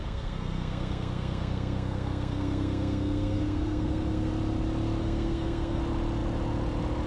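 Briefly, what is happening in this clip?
A Keeway K-Light 125's small V-twin engine running under way at about 35 to 40 mph.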